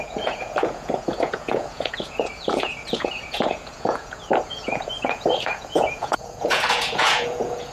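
Footsteps of two people walking briskly across a dirt and gravel yard, a quick uneven run of crunching steps. A short rush of hissing noise comes near the end.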